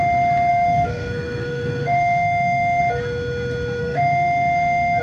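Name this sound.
level crossing alarm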